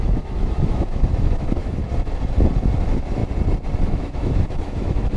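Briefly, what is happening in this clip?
Motorcycle engine and road noise while riding steadily along a highway.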